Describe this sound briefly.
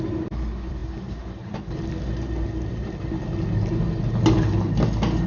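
Sugar syrup boiling hard in a steel pot with paneer balls cooking in it, a steady bubbling.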